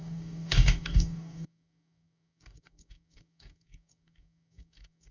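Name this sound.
computer keyboard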